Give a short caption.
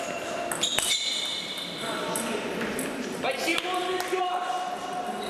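Table tennis balls clicking off rackets and bouncing on the tables, with several rallies going at once, ringing in a large hall over the sound of people talking.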